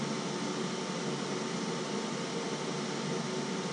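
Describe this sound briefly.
Steady mechanical hum and hiss with a faint constant tone, unchanging throughout.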